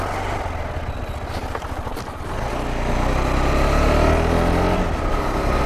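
Motorcycle engine running under heavy low rumble, then accelerating from about halfway in, its pitch rising for a couple of seconds.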